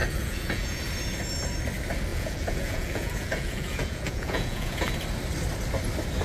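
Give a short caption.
Empty coal train rolling by.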